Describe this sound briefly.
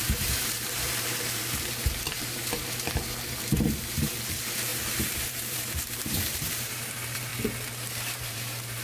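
Whole peeled onions and pieces of ginger charring directly on a hot glass stovetop, sizzling steadily, with scattered light knocks as metal tongs turn them and a steady low hum underneath.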